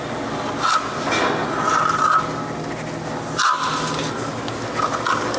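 Notched trowel scraping as it spreads and combs adhesive across the subfloor for a marble hearth: four louder scraping strokes about a second and a half apart.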